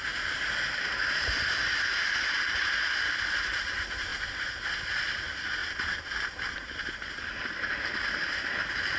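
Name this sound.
snowboard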